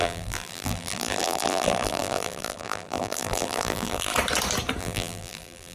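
Thin clear plastic blister tray crackling and clicking as small plastic number-robot toy pieces are pried out of it by hand: quick irregular clicks and crinkles that die down near the end.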